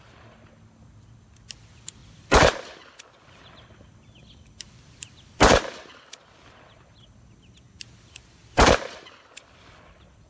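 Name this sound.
revolver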